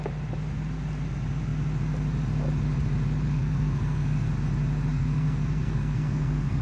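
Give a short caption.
Cadillac HT4100 V8 idling, heard at the tailpipe.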